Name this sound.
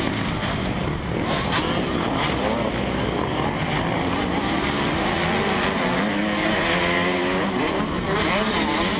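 motocross bike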